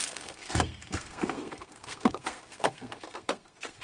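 Hard-shell suitcases being handled and shifted: irregular knocks, clatters and thuds, with a heavier thud about a second in.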